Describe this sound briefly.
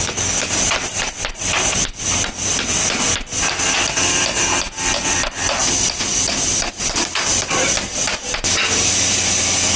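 Hammer tapping a nail into a wooden board: a run of sharp, irregular knocks.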